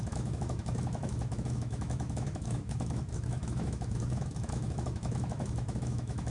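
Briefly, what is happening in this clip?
A motor vehicle engine running steadily and loudly.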